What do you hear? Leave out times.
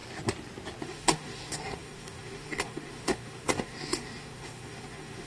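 A person chewing a mouthful of breakfast egg sandwich, faint, heard as scattered short mouth clicks at irregular intervals.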